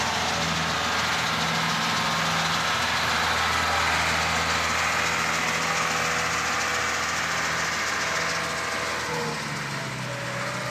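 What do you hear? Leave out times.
Diesel engine of a Caterpillar 428 backhoe loader running, its speed shifting up and down several times as the machine is driven and worked.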